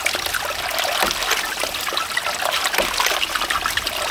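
Hydraulic ram pump's waste valve cycling under water in a bucket: a sharp clack as it slams shut, twice, about every second and three quarters, over steady splashing and trickling of water churning up and spilling from the bucket. The water over the valve does not quiet the clack; the meter reads about 75 dB.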